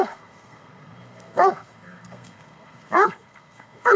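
Dog barking in rough play: four short, sharp barks, the first three about a second and a half apart and the last closer, each dropping in pitch at its end.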